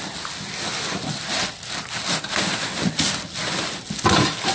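Plastic wrapping crinkling and rustling in irregular bursts as it is pulled back by hand inside a cardboard box, with a louder rustle near the end.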